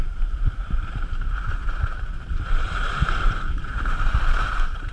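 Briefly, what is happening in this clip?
Skis sliding and scraping on groomed snow, with wind buffeting the microphone.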